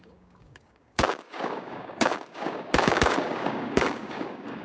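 Shotguns, one of them a 28 gauge, firing six shots in quick succession. One shot comes about a second in and another a second later, then a rapid string of three near the three-second mark and a last one about a second after that. Each shot trails off in an echo.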